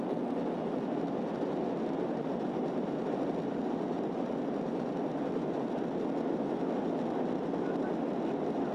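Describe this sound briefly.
Steady in-flight cabin noise of an Airbus A321-211 airliner: an even rush of airflow and engine drone, loud and unchanging.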